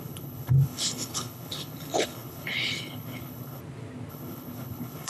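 A quiet room with a few faint, short noises: a soft low thump about half a second in, then a small click, a faint hiss and another short noise near the end.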